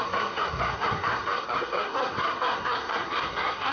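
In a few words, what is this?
model train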